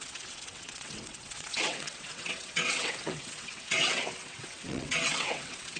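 Duck pieces sizzling in hot oil in a large iron wok as a metal spatula stir-fries them. Five loud spatula strokes scrape and toss the meat against the wok, about once a second, starting about one and a half seconds in.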